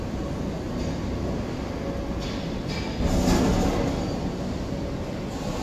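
Steady low mechanical rumble with a louder surge of noise about two and a half seconds in.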